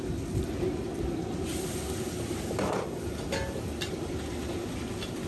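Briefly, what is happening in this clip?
Wok cooking over a gas burner: the burner's steady noise with food sizzling, and a steel ladle knocking sharply against the wok a few times.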